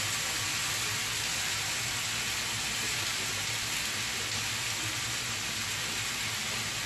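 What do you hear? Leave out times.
Boneless, skinless chicken breasts in oil sizzling steadily on a hot electric grill pan.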